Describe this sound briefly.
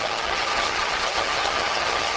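An open fire hydrant gushing a full jet of water onto the street, a loud, steady rush of water.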